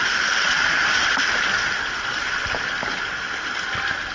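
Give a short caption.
River rapids rushing around a wooden river boat, a steady watery rush that swells and fades.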